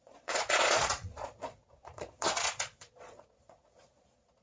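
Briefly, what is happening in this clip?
Worn-out trousers pulled and torn apart by hand: a series of short ripping and rustling bursts of cloth.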